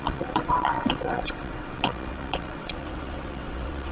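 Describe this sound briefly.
Computer keyboard typing and mouse clicks.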